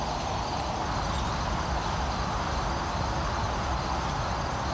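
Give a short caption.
Insects chirping in a steady, rapid pulsing chorus over faint, even background noise with a low rumble.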